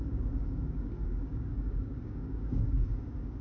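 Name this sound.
car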